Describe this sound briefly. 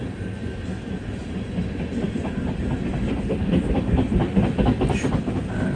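Freight train of empty tank cars rolling past, its wheels clicking steadily over the rail joints, heard from inside a car.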